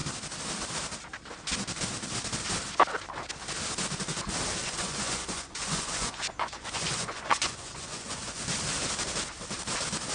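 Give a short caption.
Paint roller loaded with primer rolling over a wall.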